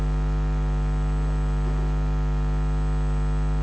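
Loud, steady electrical mains hum: a low drone with a buzzing stack of overtones above it, unchanging throughout.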